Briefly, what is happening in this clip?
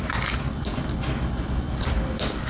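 Irregular light clicks and paper rustling from handling small plastic storage jars in a case and peeling sticker labels off a sheet onto their lids, over a steady low hum.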